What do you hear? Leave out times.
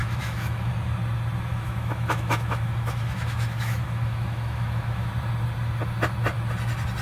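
A steady low hum throughout.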